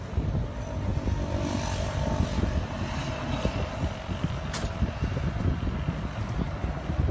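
Wind buffeting the microphone over traffic passing on the road, with a vehicle going by between about a half and three and a half seconds in and a single sharp click about four and a half seconds in.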